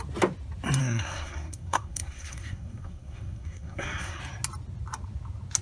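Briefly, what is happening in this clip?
Metal clicks and clinking rattles from a hand tool working the bolts of a water pump pulley as they are tightened, over a steady low hum.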